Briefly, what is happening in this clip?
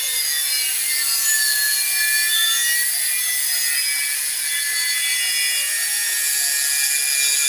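Electric angle grinder running with its disc pressed against metal.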